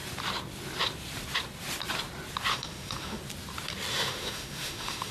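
Slicker brush raked through an American Cocker Spaniel puppy's coat: a series of faint, short scratchy strokes at an uneven pace.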